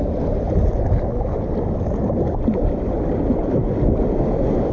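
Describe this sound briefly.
Outdoor wind and water noise.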